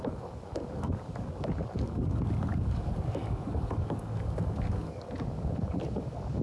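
Wind buffeting the microphone as a fluctuating low rumble, with scattered small clicks and knocks from handling.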